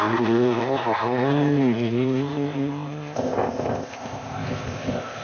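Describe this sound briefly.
Small front-wheel-drive rally cars, among them a Peugeot 208 Rally4, driven hard along a tarmac and cobbled stage. The engine note climbs through the gears and drops at each shift.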